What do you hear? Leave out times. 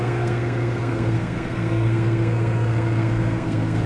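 Tractor engine running steadily under load, heard from inside the cab, while it pulls a Gehl round baler.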